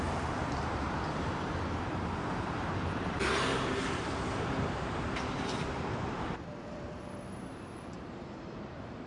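City street traffic: cars passing with a steady road rumble, and a brief louder rush about three seconds in. The noise drops about two thirds of the way through, and guitar playing starts just before the end.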